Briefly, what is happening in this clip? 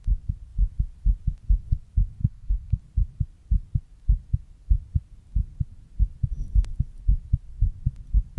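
A human heart beating quickly, heard as a steady run of closely spaced, deep thumps. A few faint clicks sound over it.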